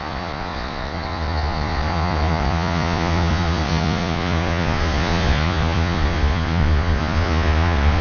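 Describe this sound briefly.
A diesel city bus engine runs as the bus drives through a junction, growing louder as it comes closer.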